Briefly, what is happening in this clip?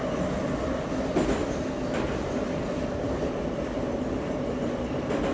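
Interior running noise of an Em-series metro car (81-501/502/503) slowing into a station: the motor whine falls steadily in pitch as the train decelerates.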